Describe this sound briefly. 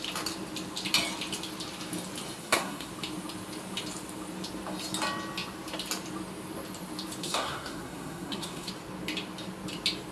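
A steady low hum with scattered clicks and light crackles throughout.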